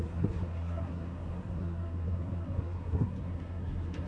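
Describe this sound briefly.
Scrap metal being handled by a crane at the quayside.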